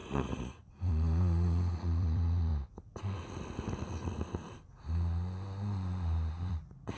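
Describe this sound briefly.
A person snoring.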